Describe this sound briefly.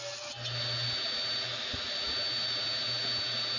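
Table saw running steadily with a constant high whine.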